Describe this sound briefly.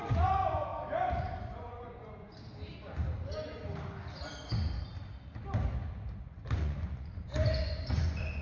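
Basketball bouncing on a wooden gym floor, echoing in a large hall.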